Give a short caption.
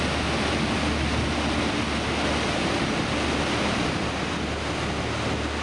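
Langfoss waterfall rushing down its rock face, a loud, steady roar of falling water and spray.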